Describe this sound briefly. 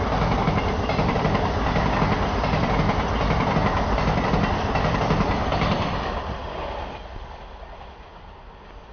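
Indian Railways express train, hauled by a WAP-1 electric and a WDP4D diesel locomotive, sounding one long steady horn that grows louder as it approaches.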